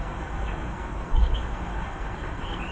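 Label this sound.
garden birds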